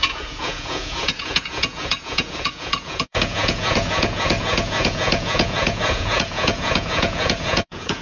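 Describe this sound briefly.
Mechanical power hammer pounding a red-hot steel knife blank in rapid, evenly repeated blows.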